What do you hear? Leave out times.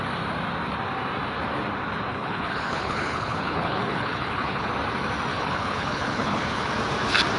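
Steady rush of air escaping from a lorry's front tyre valve as it is let down.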